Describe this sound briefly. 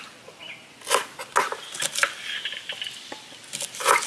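Kitchen knives chopping long beans and lemongrass on wooden chopping boards: irregular sharp knocks of the blade striking the board, some loud and some soft, with short pauses between runs of cuts.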